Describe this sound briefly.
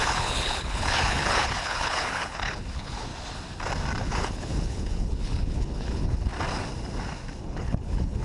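Wind rushing over the camera's microphone while skiing fast downhill, with the hiss and scrape of skis on packed snow swelling and fading through the turns.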